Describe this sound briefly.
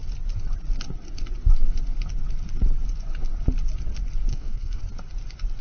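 Underwater ambience recorded through a camera housing: a steady low rumble of moving water with scattered sharp clicks and crackles and a few soft knocks.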